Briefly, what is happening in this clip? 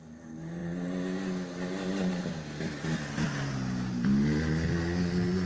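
Small youth ATV engine running as a quad is ridden around. Its pitch rises and falls with the throttle.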